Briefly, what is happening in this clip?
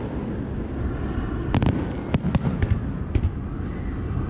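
Aerial fireworks display.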